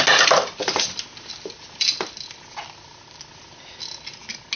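Metal clattering and rustling as a wall receptacle and its wires are handled at the outlet box: a loud rustling clatter in the first second, a sharp click about two seconds in, then a few faint ticks.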